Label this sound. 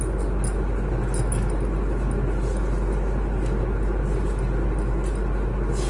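craft handling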